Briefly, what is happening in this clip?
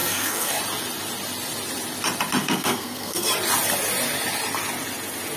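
A spatula stirring and scraping gizzards and liver in thick spice paste in a pan.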